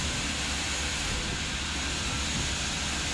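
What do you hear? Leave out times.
Shelled corn pouring out of a grain truck's hopper gates through a steel grate into an elevator pit: a steady rushing hiss with a low rumble underneath.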